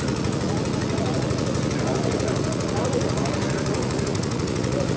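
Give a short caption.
An engine running steadily with a fast knocking beat.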